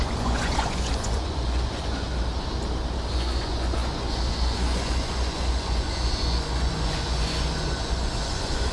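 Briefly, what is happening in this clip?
Wind buffeting the microphone: a steady low rumble with a light hiss over it.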